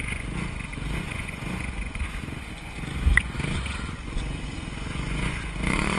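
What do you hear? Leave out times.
Dirt bike engine running under the rider, heard from a camera on the bike.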